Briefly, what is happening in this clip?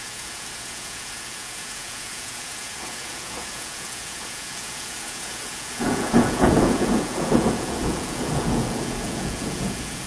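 Steady rain falling.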